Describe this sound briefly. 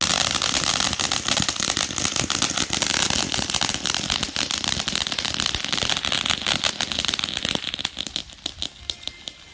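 Ground firework fountain burning with a steady hiss.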